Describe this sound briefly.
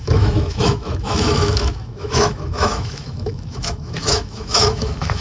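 Repeated rough scraping strokes of a drawknife stripping bark from a log.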